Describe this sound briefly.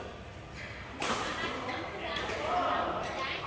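Badminton rally.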